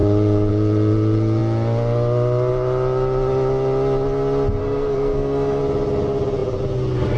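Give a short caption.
Kawasaki Ninja ZX-6R inline-four sport bike with an aftermarket exhaust, ridden in traffic.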